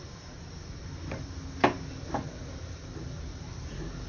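Three light clicks about half a second apart, the middle one loudest, at a steel kadai of okra curry left to boil, over a faint steady hiss.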